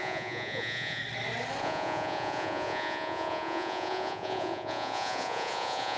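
Ford Mustang drag cars launching off the line and accelerating hard, the engine note climbing, dropping at a gear shift about five seconds in, then climbing again. A high steady whine is heard at the start.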